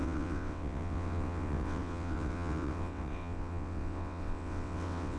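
Motorcycle riding at steady speed: the engine runs evenly under a constant rush of riding noise.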